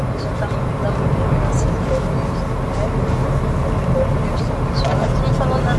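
Steady low rumble of tyre and engine noise heard from inside a Honda Civic's cabin as it drives along at speed.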